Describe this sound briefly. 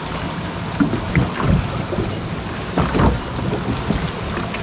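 Small waves lapping and slapping irregularly against the hull of a small fishing boat, with a few low knocks and light wind on the microphone.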